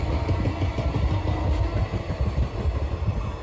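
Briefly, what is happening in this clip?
Passenger train coaches rolling past on the rails: a steady low rumble with irregular clacks of the wheels over rail joints.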